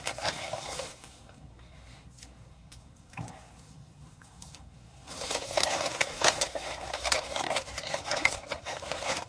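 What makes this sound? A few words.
paper wrapper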